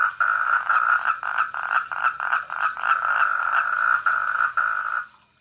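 Four-lined tree frogs (Polypedates leucomystax) calling in a steady chorus of quick repeated notes, fading out near the end.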